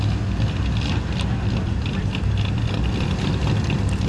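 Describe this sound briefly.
Engines of several vintage hot rods and classic cars rumbling at low speed as they roll by one after another.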